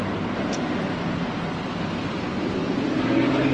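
A vehicle engine running in street traffic: a steady low hum over road noise, growing louder and fuller near the end as it comes closer.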